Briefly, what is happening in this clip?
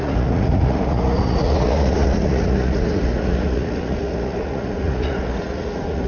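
Box truck passing on the highway bridge alongside.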